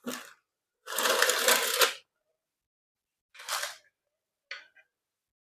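A spatula scraping and clinking against the air fryer basket, with parchment paper rustling, as a pizza is slid out of the basket. There are several short bursts, the longest about a second in.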